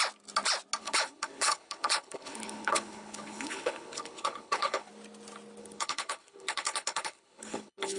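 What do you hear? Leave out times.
Metal tool work on an Evinrude 60 HP outboard's lower unit while its water pump housing is unbolted and lifted off.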